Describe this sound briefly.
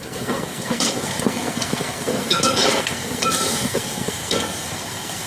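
Hot oil sizzling and crackling as batter fritters fry in a metal pan over a wood fire.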